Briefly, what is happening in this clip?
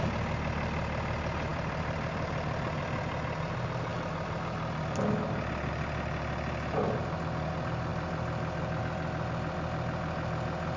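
New Holland T6050 tractor's six-cylinder diesel engine idling steadily.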